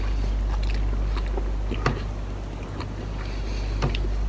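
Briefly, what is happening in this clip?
Man eating instant ramen noodles: chewing, with a few sharp clicks scattered through it.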